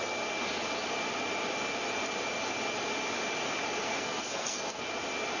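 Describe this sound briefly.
Italian-built NAVONA square-bottom paper shopping bag making machine running.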